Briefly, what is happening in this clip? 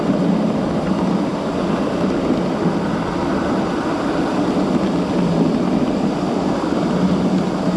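Steady rumble of a 7.5-inch gauge miniature live-steam train running along its track, with no breaks or distinct beats.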